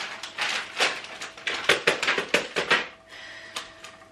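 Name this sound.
frozen food pieces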